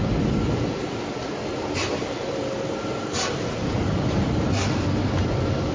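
Steady rumbling ambience of a large train station hall beside the tracks. From about one and a half seconds in there are four short hiss-and-thud bursts, evenly spaced about a second and a half apart.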